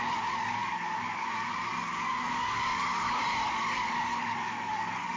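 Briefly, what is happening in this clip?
1986 Buick Regal's rear tires screeching in one long, continuous squeal as the car spins donuts.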